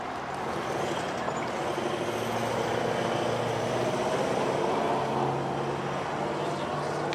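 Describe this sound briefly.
A rally car's engine running at low revs.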